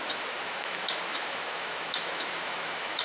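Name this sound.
flasher relay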